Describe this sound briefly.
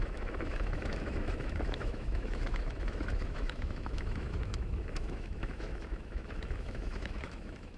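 Mountain bike descending a dirt trail at speed: tyres rolling over dirt and roots with the chain and frame rattling and clattering over bumps, and wind rumbling on the camera microphone.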